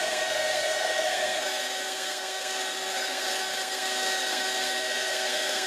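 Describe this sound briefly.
Small handheld heat gun running steadily: a hiss of blown air with a steady motor whine. It is heating the old spine adhesive of a book signature to soften it.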